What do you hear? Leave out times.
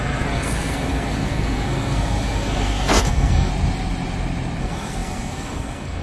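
A bus passes close by and pulls away, over a steady low rumble of road traffic.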